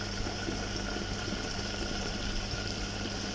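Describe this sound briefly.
Red fish gravy simmering in a clay pot: a faint steady bubbling under a low hum.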